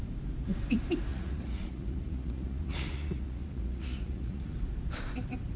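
A cricket trilling steadily at a single high pitch over a low background rumble, with a few short breathy sounds in the second half.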